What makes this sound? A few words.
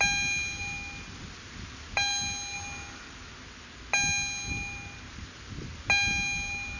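crossing bell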